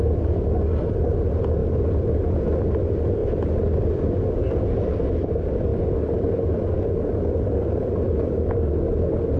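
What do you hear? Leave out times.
Steady low rumble of city street ambience heard from a moving camera.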